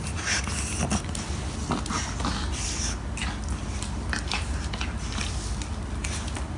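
A pug and a chihuahua mouthing and tugging a rope toy together: faint, scattered short clicks and chewing sounds of the dogs' mouths working the rope.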